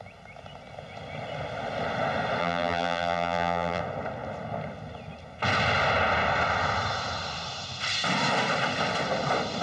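A car speeding away, its engine noise swelling and fading. About five and a half seconds in comes a sudden loud blast as the car launches with fire shooting from its exhaust, then a second surge of roaring noise that dies away.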